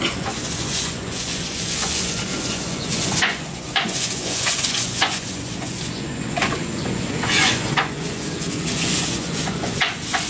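Plastic bag crinkling and rustling in irregular bursts as cut fish pieces are tipped into it and the bag is gathered and tied, over a steady low hum.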